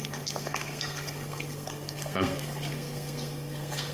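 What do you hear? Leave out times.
Pit bull chewing raw chicken feet held out by hand, with irregular crunches and bites of the bones over a steady low hum.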